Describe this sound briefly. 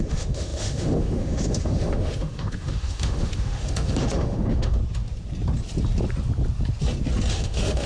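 Wind buffeting the microphone in a loud, uneven low rumble, with scattered knife scrapes and taps as a wahoo is filleted on a metal cleaning table.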